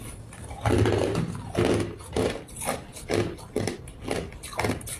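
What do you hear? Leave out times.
Hard ice being bitten and chewed.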